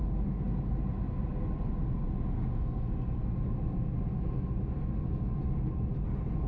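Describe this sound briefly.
Dubai Metro electric train heard from inside the carriage while it runs along the elevated track: a steady, even rumble with a constant hum.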